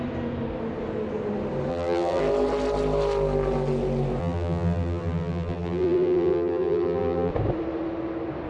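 Sauber Mercedes C11's 5.0-litre twin-turbo V8 racing engine passing close by. Its note swells and bends downward as it goes past, about two and a half seconds in. It then pulls away under acceleration at a steady pitch, which drops suddenly near the end.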